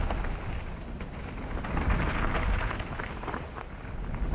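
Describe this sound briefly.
Wind buffeting the action-camera microphone on a fast mountain-bike descent, with tyres crunching over gravel and the Santa Cruz bike rattling over rocks in many short clicks and knocks.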